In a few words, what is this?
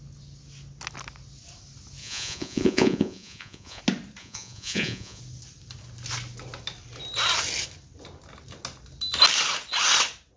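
power driver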